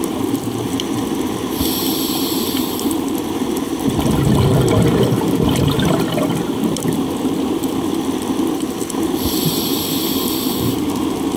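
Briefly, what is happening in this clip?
Scuba diver breathing through a regulator underwater.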